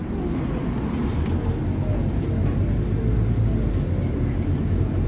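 Scania city bus driving, heard from inside the passenger cabin: a steady low engine and road rumble that grows a little louder after about two seconds.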